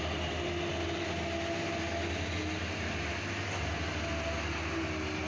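Diesel engines of loaded cargo trucks pulling past close by on the climb: a steady low rumble with a held, slightly wavering whine.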